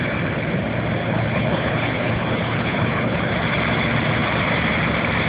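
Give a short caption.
Combine harvester engine running steadily, a continuous drone with a mechanical whir that grows gradually louder.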